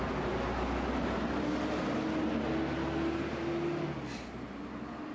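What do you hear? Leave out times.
Hyundai city bus pulling away from a stop.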